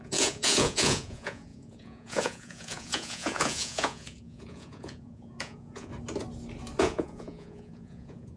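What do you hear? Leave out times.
Irregular clicking and rattling of electrical wires and crimp connectors being handled and bundled against a metal panel, in bursts.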